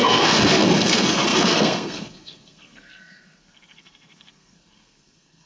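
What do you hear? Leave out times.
Cars being driven hard in a chase: engines revving up and down and tyres squealing as they skid through bends.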